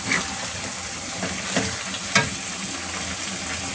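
Chicken pieces cooking in a thick dark gravy in a pan, a steady sizzling hiss, while a wooden spatula stirs them, knocking or scraping against the pan a few times.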